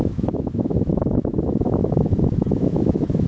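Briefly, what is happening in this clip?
Wind gusting on the camera microphone, a loud uneven low rumble.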